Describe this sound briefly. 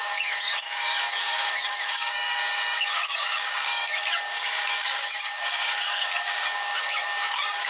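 Spoons and cutlery clinking and scraping on plates and dishes during a meal, in many short, sharp, scattered taps, over a steady high-pitched whine in the recording.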